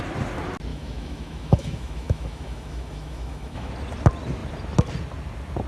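Football being struck on grass: a few lighter thuds, then a hard kick about four seconds in followed by a second thud under a second later, as the goalkeeper dives at the shot.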